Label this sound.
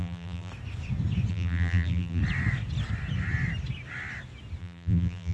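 crow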